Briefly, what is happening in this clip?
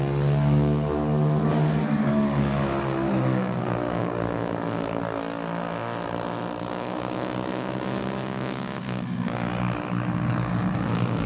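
Several Briggs & Stratton Animal kart engines, small four-stroke singles, racing together, their pitch repeatedly dropping as they back off into the turns and climbing again as they accelerate down the straights.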